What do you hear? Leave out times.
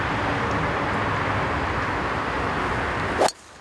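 Steady outdoor background noise.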